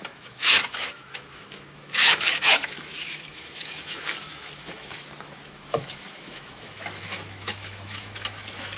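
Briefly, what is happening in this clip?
Hand saw cutting conifer branches: runs of quick back-and-forth rasping strokes through the wood, broken by pauses.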